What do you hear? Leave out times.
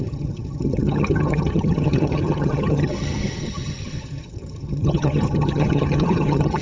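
Scuba diver breathing through a regulator underwater: a short hissing inhale.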